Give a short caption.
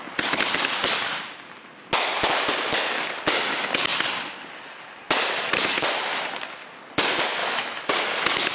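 Fireworks display.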